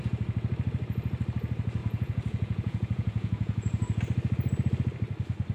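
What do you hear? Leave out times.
Motorcycle engine running under way, a steady low pulsing drone mixed with road and air noise.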